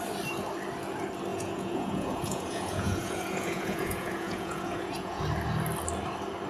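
Beaten egg sizzling in a hot nonstick pan while more egg is poured in for a rolled omelette, with a few light clicks of spatulas against the pan.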